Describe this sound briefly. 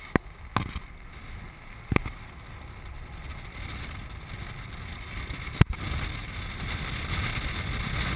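Manta land sailer under way.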